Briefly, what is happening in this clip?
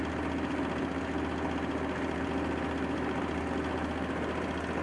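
Rice husk grinding machine running steadily under load, milling husk into fine bran that pours from its chute.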